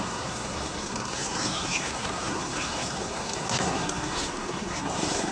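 Steady wind and water noise on a fishing boat, with a single sharp knock about three and a half seconds in.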